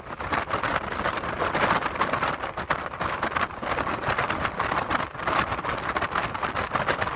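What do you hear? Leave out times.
Steady rushing wind and tyre noise from a vehicle driving along a highway.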